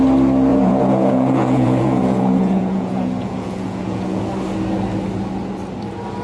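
A motor vehicle's engine running close by, loudest about half a second in and then fading away over the next few seconds.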